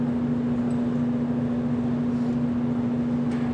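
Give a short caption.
Drill stamps and rifle knocks from a cadet flag party with arms: about half a dozen sharp, irregularly spaced impacts, each ringing on in the echo of a large hall, over a constant electrical-sounding hum.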